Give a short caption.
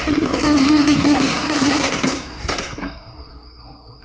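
Hard plastic treat-dispensing puzzle ball rolling across a hardwood floor as a dog noses it along, a steady rolling rumble with treats rattling inside.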